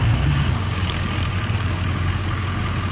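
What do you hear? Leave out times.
Truck engine running.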